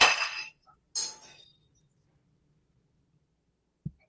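A ceramic dinner plate set down on the kitchen counter: two sharp clinks about a second apart, each with a short ring, the first the louder.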